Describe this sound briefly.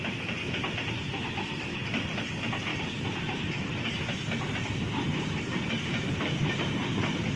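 Freight train's hopper wagons and open box wagons rolling past close by: a steady rolling noise of steel wheels on the rails with a continuous fine clatter and a steady high hiss.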